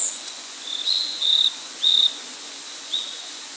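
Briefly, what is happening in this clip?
Insects chirping.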